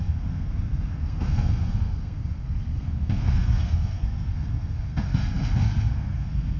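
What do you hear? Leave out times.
Double-stack intermodal freight train rolling past: a steady low rumble.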